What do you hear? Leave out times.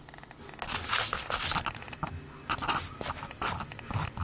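Close handling noise from a hand fumbling right at the microphone.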